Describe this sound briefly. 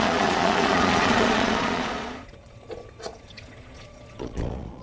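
A steady loud hiss.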